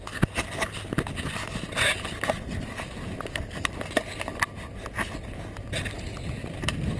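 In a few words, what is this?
camera handling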